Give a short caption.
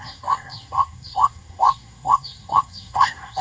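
White-breasted waterhen (ruak-ruak) calling.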